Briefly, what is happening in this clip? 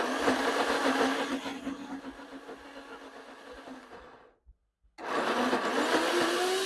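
Electric countertop blender grinding soaked beans with very little water into a thick batter, run in two bursts.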